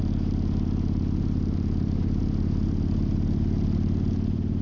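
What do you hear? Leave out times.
Harley-Davidson V-twin motorcycle engine running steadily at cruising speed.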